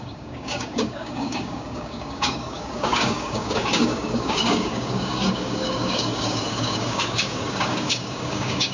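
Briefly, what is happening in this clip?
A passenger train passing at close range on a station track.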